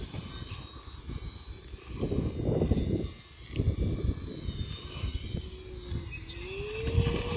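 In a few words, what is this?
wind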